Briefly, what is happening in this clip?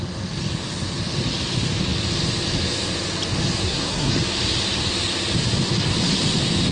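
John Deere 7930 tractor's six-cylinder diesel engine working steadily under load as it pulls a six-furrow plough through the soil.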